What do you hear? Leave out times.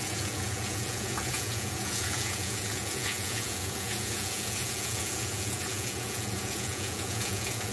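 Pork chops sizzling steadily in a frying pan on a gas burner, over a steady low mechanical hum.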